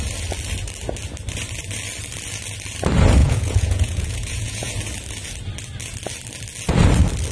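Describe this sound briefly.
Traditional festive cannons (meriam) firing in the distance.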